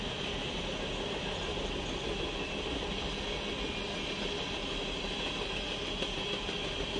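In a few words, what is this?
freight train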